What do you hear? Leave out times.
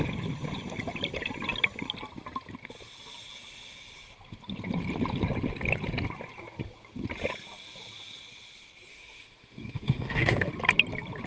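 Scuba diver breathing through a regulator underwater.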